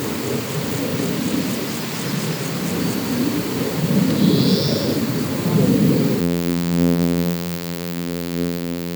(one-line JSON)
{"title": "knaphochscheid, hill, morning wind", "date": "2011-08-10 23:02:00", "description": "In the morning time on a hill close to the village Knaphochscheid. A mellow wind moving the trees accompanied by cicades, birds and bee sounds and a plane crossing the sky.\nKnaphoscheid, Hügel, Morgenwind\nMorgens auf einem Hügel nahe des Dorfes Knaphoscheid. Ein sanfter Wind bewegt die Bäume, begleitet von Zikaden, Vögeln und Bienen und ein Flugzeug überquert den Himmel.\nKnaphoscheid, colline, vent du matin\nLe matin, sur une colline proche du village de Knaphoscheid. Un vent doux fait bouger les arbres, accompagné du bruit des cigales, des oiseaux et des abeilles, avec un avion qui traverse le ciel.\nProject - Klangraum Our - topographic field recordings, sound objects and social ambiences", "latitude": "50.02", "longitude": "5.97", "altitude": "391", "timezone": "Europe/Luxembourg"}